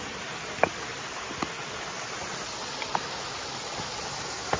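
Steady rush of stream water running through pools held back by stone barriers. Four brief sharp clicks are scattered through it.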